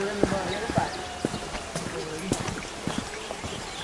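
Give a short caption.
Footsteps on a dirt trail through brush, an irregular series of sharp crunches and snaps.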